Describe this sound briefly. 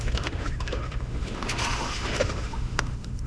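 Shallow seawater splashing and sloshing in irregular bursts as a landing net is swept through it and a hooked fish thrashes at the surface.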